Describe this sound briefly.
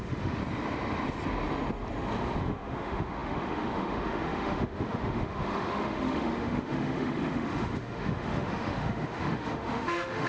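Scania G410 truck's 13-litre six-cylinder diesel engine pulling the loaded tractor-trailer round a corner and past at close range.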